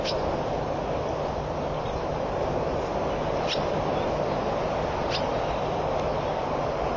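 Three short, high bird calls a few seconds apart, the middle one the loudest, over a steady even outdoor hiss.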